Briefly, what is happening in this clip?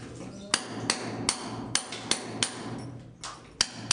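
Hand hammer striking a chisel to chip at a concrete wall seam.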